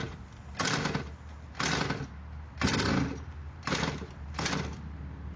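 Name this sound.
dirt bike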